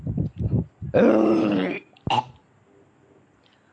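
A man's mock retching: a few short throaty grunts, then one loud, drawn-out gagging noise lasting about a second, and a brief one after it, voicing disgust.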